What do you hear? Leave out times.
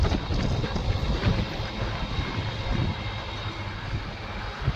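Wind buffeting the microphone of a phone in a moving car, over a steady low rumble of road and engine noise.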